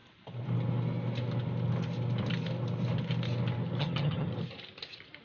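A steady low motor-like hum starts abruptly about half a second in, holds one pitch, and cuts off about four seconds later, with faint scattered clicks over it.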